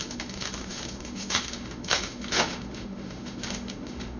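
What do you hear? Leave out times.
Plastic wrapper of a 2020 Topps Update Series baseball card pack crinkling as it is torn open: a run of short rustles.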